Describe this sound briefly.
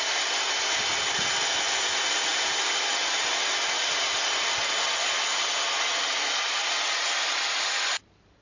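Hand sanding of a black plastic coffee-machine panel, rasping back and forth in quick, regular strokes.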